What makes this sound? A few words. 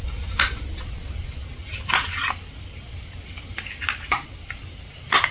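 remote control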